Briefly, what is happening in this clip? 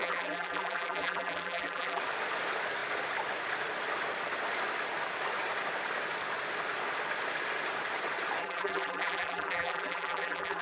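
Water flowing steadily from a spring-fed holy well, a continuous even rush.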